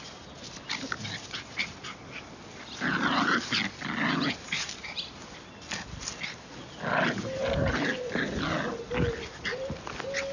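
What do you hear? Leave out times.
A puppy and a small dog play-fighting on grass.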